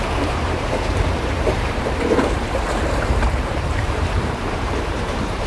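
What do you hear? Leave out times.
Sea waves washing against a rocky shore in a steady rush of surf, with a low wind rumble on the microphone.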